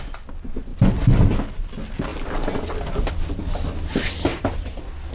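Workshop handling noises: scattered knocks and clicks, with two dull thumps about a second in. About four seconds in comes a rustle as a large sheet of foam padding is shaken out and spread over the bench.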